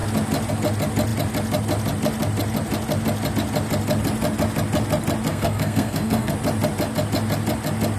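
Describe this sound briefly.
CNY E900 portable embroidery machine stitching a test design, its needle bar and embroidery frame working at a fast, even rhythm. It is a test run after repairing a machine that was completely unresponsive and had a stiff Y-axis frame movement.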